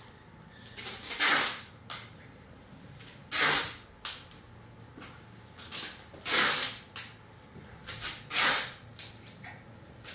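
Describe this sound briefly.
A person breathing hard close to the phone's microphone.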